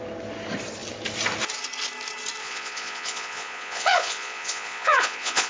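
Two short animal whimpers, each sliding down in pitch, about a second apart, over a faint steady hum.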